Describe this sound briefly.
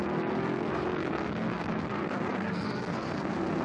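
Go-kart engine heard from the driver's seat, running continuously under throttle, its pitch rising and falling as the kart accelerates down the straights and slows for the corners.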